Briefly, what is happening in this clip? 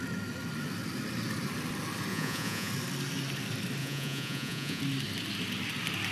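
Märklin HO-scale model train rolling past on its track.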